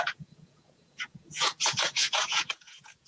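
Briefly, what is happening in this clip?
Kids' scissors snipping through a folded paper index card.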